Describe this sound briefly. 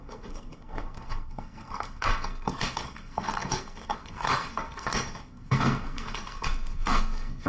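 Wrapping being torn and crinkled as a trading-card box is opened.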